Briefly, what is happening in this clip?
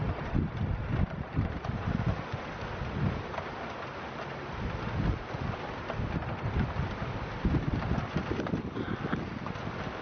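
A steady rain shower falling on wet pavement, with irregular gusts of wind rumbling on the microphone.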